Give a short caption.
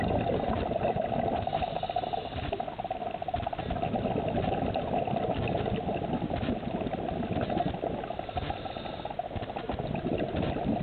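Scuba diver breathing through a regulator underwater, heard through the camera housing.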